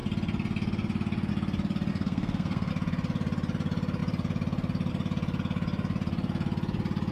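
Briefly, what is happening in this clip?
Inboard engine of a bangka outrigger boat running steadily under way, heard from on board, starting abruptly at the outset.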